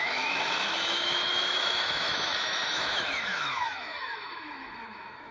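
Chop saw switched on: the motor spins up with a rising whine, runs steadily for about three seconds, then winds down with falling pitch once the trigger is released. The saw is being used to cut PVC pipe.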